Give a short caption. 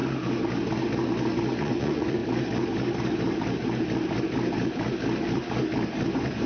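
The exhaust of a twin-turbo 2005 Pontiac GTO's 6.0-litre V8 running at a steady speed.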